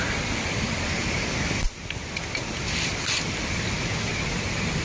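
Steady rushing noise of a waterfall, with a sharp click a little under two seconds in, a few faint ticks after it, and another click a little past three seconds.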